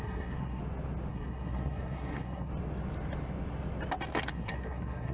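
Car engine idling steadily, heard from inside the cabin as a low hum, with two light knocks a quarter second apart about four seconds in.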